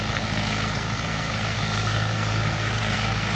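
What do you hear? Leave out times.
Mahindra tractor's diesel engine running steadily as it pulls a tillage implement through a field.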